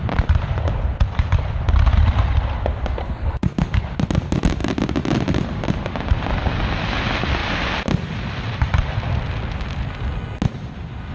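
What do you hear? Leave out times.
Aerial fireworks shells bursting in quick, irregular succession: dozens of sharp bangs over a continuous low rumble of echoing booms.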